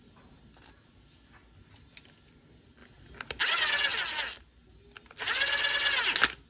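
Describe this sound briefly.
Bosch cordless impact driver running screws into a small-engine carburetor's cover plate.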